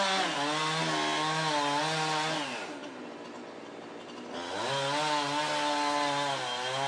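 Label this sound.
chainsaw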